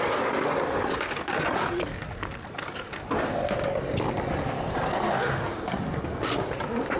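Skateboard wheels rolling over concrete, broken by several sharp clacks and knocks of boards striking the ground and obstacles.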